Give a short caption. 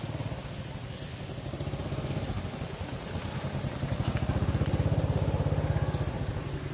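A motor vehicle's engine running with a low, rapid pulsing.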